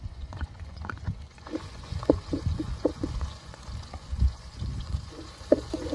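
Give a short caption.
Cooking sounds: a quick run of clicks.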